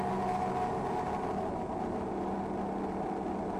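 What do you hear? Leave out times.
A LiAZ 6213.22 articulated diesel city bus under way, its engine and drivetrain giving a loud, steady hum with a few held tones that shift slightly in pitch as it moves.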